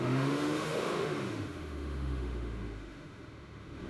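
Pickup truck engine revving hard while its rear tyres spin in a burnout. The revs then drop away over about two seconds and it settles to a steady idle.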